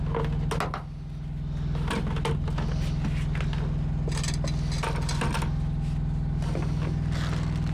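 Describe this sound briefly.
Diesel truck engine idling steadily, with scattered clanks, clicks and rattles of metal ratchet-strap buckles and gear being handled and stowed.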